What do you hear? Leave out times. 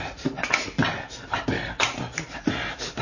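A man beatboxing into a studio condenser microphone: a fast, dense stream of mouth-made kick, snare and click sounds that starts abruptly. It is a vocal percussion take recorded as the drum track for an all-acoustic remix.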